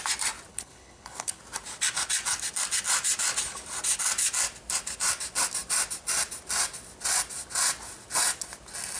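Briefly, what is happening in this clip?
Craft knife blade cutting and scraping along paper-faced foam board in rapid short strokes, a faint scratchy rasping that pauses briefly now and then, while wingtip end caps are trimmed flush with the wing.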